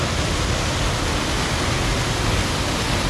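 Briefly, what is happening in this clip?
Small creek waterfall, about 10 to 15 feet wide, with water falling and rushing in a loud, steady, unbroken wash, running strong after recent rain.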